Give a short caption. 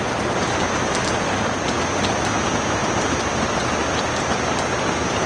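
Steady heavy rain: a dense, even hiss of falling rain with scattered sharp drop ticks.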